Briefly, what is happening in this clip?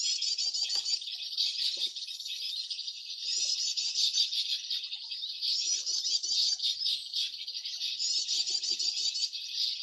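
Continuous high-pitched bird chatter and rapid trills.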